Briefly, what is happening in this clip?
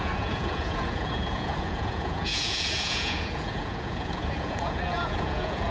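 A single-deck diesel bus pulling away.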